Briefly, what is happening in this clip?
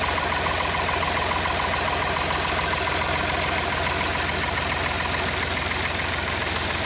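Ford 4000 tractor's three-cylinder diesel engine, run stand-alone out of the tractor, running steadily at a constant speed.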